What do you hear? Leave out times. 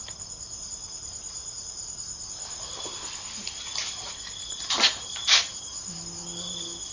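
Steady high chirring of crickets, with several short, low calls from kittens squabbling over a caught gecko, one of them bending in pitch.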